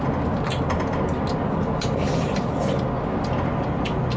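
Eating fresh pineapple: scattered small clicks of biting and chewing juicy slices, over a steady low room hum.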